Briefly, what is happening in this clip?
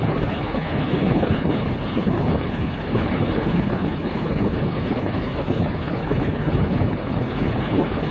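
Wind buffeting the microphone over the steady running noise of a rail maintenance vehicle travelling along the track.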